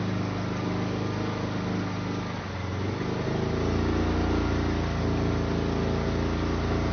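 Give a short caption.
Motorboat engine running steadily, a low hum whose tone shifts a few times.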